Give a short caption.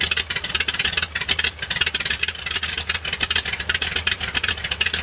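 Hot rod's carburetted engine idling steadily.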